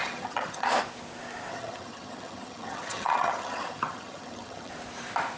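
Small plastic food-colouring dropper bottles handled and set down on a tabletop: a few light clicks and taps, the sharpest about three seconds in.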